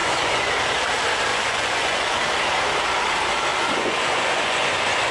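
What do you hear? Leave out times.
Steady hissing noise inside a semi-truck's cab as the truck moves off slowly.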